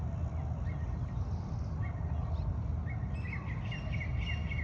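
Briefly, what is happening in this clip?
Hawaiian morning bird chorus: several birds singing.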